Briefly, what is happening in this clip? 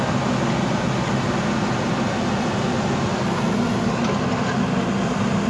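Diesel engines of JCB 3DX backhoe loaders running steadily as the machines dig.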